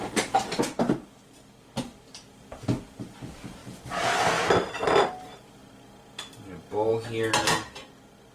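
Kitchen dishes and utensils clattering: a bowl set down and a serving spoon knocking and scraping against a stainless steel pot as cooked pasta is scooped into the bowl. A run of clinks and knocks, with a longer scrape about four seconds in.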